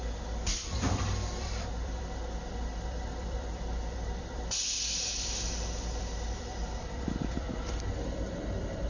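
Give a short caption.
LIRR M7 railcar toilet flushing.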